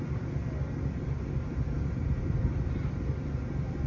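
Passenger ferry under way: a steady low rumble from its engines.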